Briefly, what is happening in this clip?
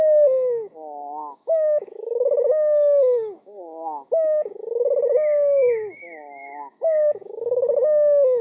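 Albino ringneck dove (puter) cooing.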